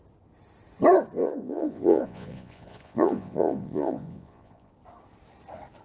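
Great Pyrenees barking: a quick run of about five barks, then a pause and three more.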